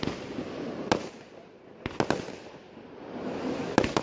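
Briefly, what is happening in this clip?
A professional fireworks display with aerial shells going up and bursting.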